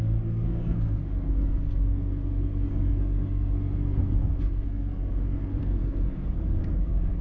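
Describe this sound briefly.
Car's engine and road rumble heard from inside the cabin as it drives city streets.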